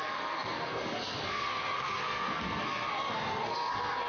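Basketball game play in a gym: a ball dribbling and short rising-and-falling shoe squeaks on the court, over the steady noise of crowd voices echoing in the hall.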